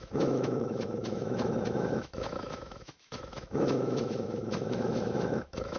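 Dog growling: two long, loud growls of about two seconds each, with quieter growling between them.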